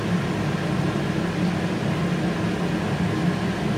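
Steady low mechanical hum, like a fan running, without a break.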